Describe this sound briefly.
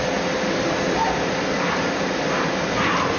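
CNC machining centre running: a steady mechanical hum with a held tone.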